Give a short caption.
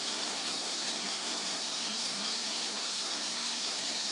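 Hot refined groundnut oil sizzling steadily in a heavy iron kadai as gram-flour batter drips into it from a perforated boondi ladle and fries, with a few faint crackles.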